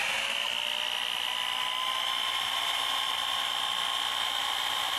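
Handheld electric drill running under load as the pilot drill of an Alfra MBS tungsten carbide hole saw bores into aluminum plate: a steady motor whine that rises slightly in pitch over the first couple of seconds and then holds, over a hiss of cutting.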